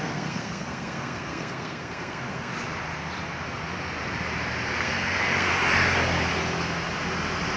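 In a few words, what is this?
traffic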